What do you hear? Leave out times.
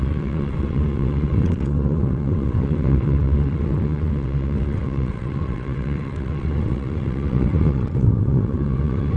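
Airbus A319 corporate jet's twin turbofan engines running at taxi power.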